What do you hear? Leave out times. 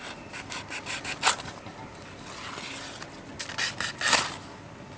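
Softened banana leaf being cut into pieces, short scraping, rustling strokes.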